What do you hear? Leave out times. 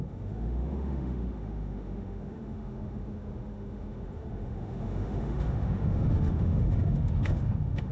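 A car pulling away and driving, heard from inside the cabin.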